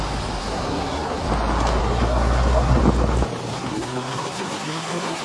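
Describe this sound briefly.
UAZ Patriot SUV driving through snow.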